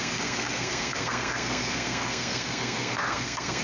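Mushrooms in stock sizzling steadily in a hot skillet as brown stock (demi-glace) is poured in and stirred with metal tongs, with a few light clicks of the tongs against the pan.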